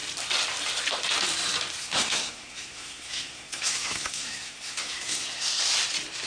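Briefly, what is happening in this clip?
Danish paper cord being pulled through the woven seat: a dry rasping rustle that swells and fades in repeated long pulls.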